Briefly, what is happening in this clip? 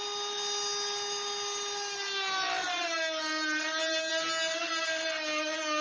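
Dremel rotary tool with a cut-off wheel running at a steady high whine.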